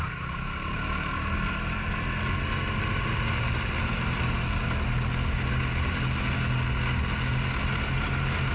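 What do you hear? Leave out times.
Snowmobile engine running.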